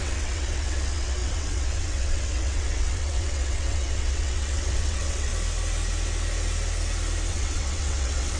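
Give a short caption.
MAN 26.321 truck's diesel engine idling steadily, a constant low hum.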